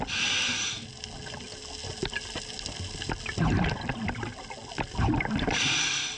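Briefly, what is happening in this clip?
Scuba diver breathing through a regulator underwater.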